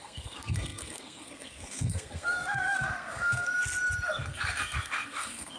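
A rooster crows once midway, a single long call held for about two seconds. Low, irregular dull thumps and faint small-bird chirps run alongside it.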